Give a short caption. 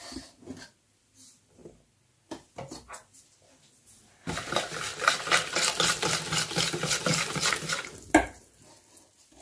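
A metal wire whisk stirring flour into liquid in a bowl for a yeast dough, rattling and scraping against the bowl. The whisking comes in two long spells of rapid strokes, with scattered taps and knocks in between.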